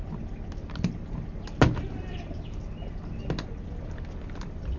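A few sharp clicks and light plastic rustling as the knotted top of a plastic fish shipping bag is handled, with the loudest click just under two seconds in.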